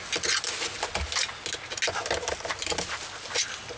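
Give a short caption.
Screwdriver prying at a mortise lock case in a door edge, working it loose: a run of irregular clicks and scrapes.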